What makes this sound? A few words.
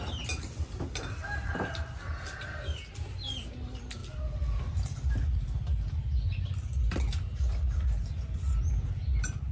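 rooster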